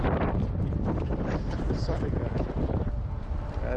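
Wind buffeting the microphone during a bicycle ride, a steady low rumble, with faint snatches of voices in the middle.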